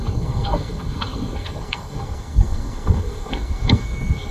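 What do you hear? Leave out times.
Scattered clicks, knocks and light splashing from fishing gear and a plastic kayak while a hooked fish is played to the side of the boat.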